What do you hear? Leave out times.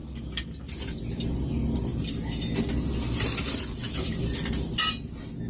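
A few sharp metal clinks, three standing out, as tongs and iron stock are shifted in a forge fire, over a steady low hum.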